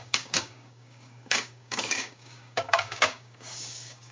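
Clear plastic cutting plates of a die-cutting machine clacking and knocking together as the plate stack is pulled out of the machine after a cut and taken apart: a series of sharp clicks, with a short scraping slide near the end.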